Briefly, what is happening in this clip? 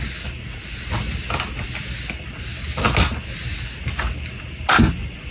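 Light clicks and taps of a clear acrylic stamping plate and paper being handled and pressed on a Precision Press Advanced stamping platform.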